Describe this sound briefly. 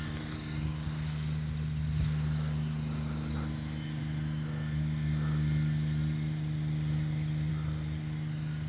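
Kubota BX subcompact tractor's diesel engine running steadily under heavy load while driving a PTO rotary tiller buried in the soil. It grows louder as the tractor comes closer.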